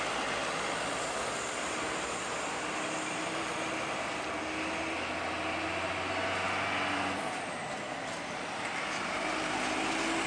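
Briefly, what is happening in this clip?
Heavy Hino diesel trucks passing close by on a busy road: engine and tyre noise with steady traffic behind.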